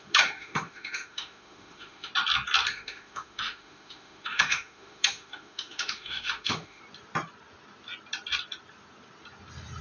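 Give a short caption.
Irregular small clicks and taps from a metal cupboard-door knob and latch being fiddled with by a toddler's hand.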